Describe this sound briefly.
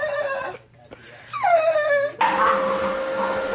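Corgi giving about five drawn-out whining cries, each falling in pitch, so plaintive that they sound like it is in pain.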